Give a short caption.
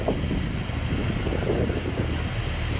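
Boat diesel engine running steadily with churning wake water, under heavy wind buffeting on the microphone.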